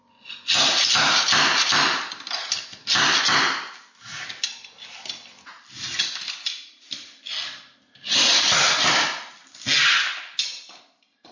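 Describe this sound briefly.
Slide-hammer nail puller being worked on an OSB subfloor, pulling nails.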